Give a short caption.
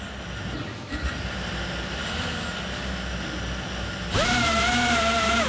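FPV quadcopter's brushless motors whining as the throttle is worked, the pitch swooping up and falling back in bursts over a steady low propeller hum.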